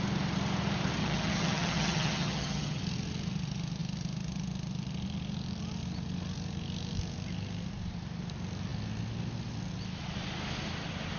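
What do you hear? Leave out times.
Engines of quad bikes (ATVs) droning steadily as they ride off along the sand, slowly fading with distance.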